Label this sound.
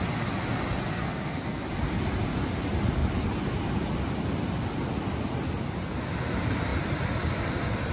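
waterfall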